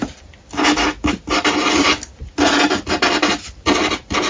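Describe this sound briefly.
Black felt-tip marker writing on paper, rubbing and scratching in short strokes with brief gaps between them as letters are formed.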